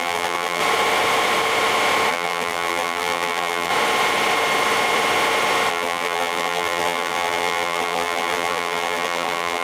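A large metal lathe running at about 800 rpm, spinning a bicycle disc brake rotor between the pads of a caliper. It makes a steady mechanical whine over an even hiss, with no change in speed.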